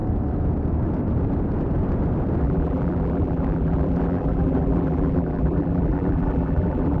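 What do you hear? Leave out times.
A vehicle driving along a road: steady engine and road rumble, with the engine's pitch shifting now and then.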